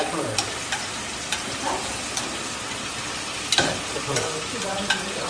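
Chopped onions sizzling in hot oil in a stainless steel frying pan, stirred with a wooden spatula that knocks and scrapes against the pan every second or so.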